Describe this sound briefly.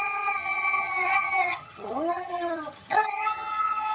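A cat yowling at another cat in a face-off: four long, drawn-out yowls with shorter wavering ones between them.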